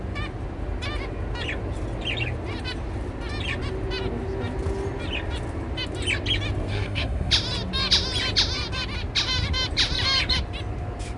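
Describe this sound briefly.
Caged zebra finches calling.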